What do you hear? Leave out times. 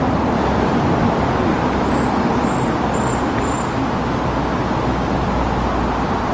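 Woodland ambience: a steady rushing noise, with faint, short high bird chirps now and then.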